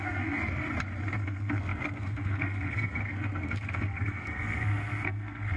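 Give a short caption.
Formula offroad buggy engines at full throttle racing up a mud drag strip, their pitch rising and falling.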